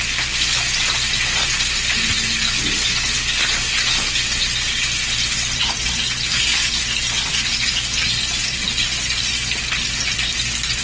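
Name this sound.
kitchen sounds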